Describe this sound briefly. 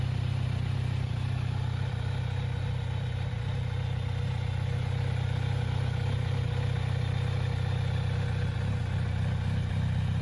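Kawasaki Z900RS Cafe's 948 cc inline-four engine idling steadily.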